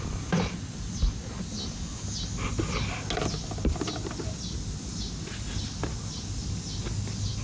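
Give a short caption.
Close handling and rummaging noises: scattered sharp clicks and knocks with short bursts of rustling.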